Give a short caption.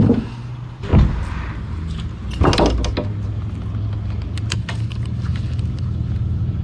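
A boat motor hums steadily and low.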